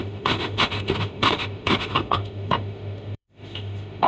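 Kitchen knife chopping small bird's eye chillies on a wooden cutting board: a run of sharp knocks, two or three a second, with a short break about three seconds in before the knocks resume near the end.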